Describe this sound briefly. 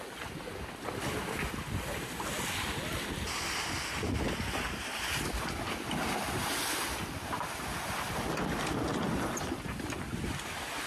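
Wind buffeting the microphone over the rush of sea water along a sailing catamaran's hulls, with a few knocks from lines and sail gear being handled on the foredeck.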